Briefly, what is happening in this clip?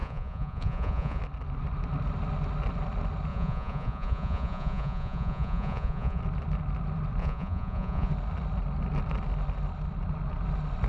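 Wind buffeting a bike-mounted camera's microphone on a fast road-bike descent: a steady, loud low rumble of rushing air and road noise.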